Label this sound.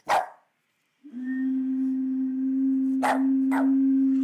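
bottle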